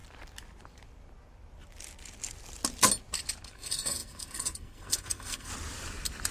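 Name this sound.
tent pegs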